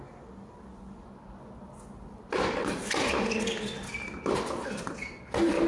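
Tennis racket strikes on the ball during a rally: quiet for the first two and a half seconds, then a string of sharp hits about a second apart.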